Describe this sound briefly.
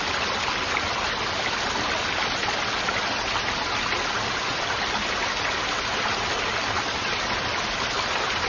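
A steady, even rush of flowing stream water.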